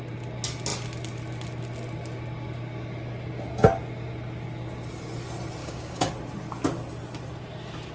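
A stainless steel pot lid being set on a braising pot in the oven: a sharp metal clank with a brief ring about three and a half seconds in, then a few lighter clinks later on. A steady low hum runs underneath.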